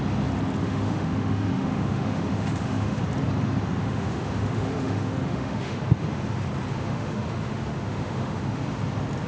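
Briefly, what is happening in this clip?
Steady outdoor ambience.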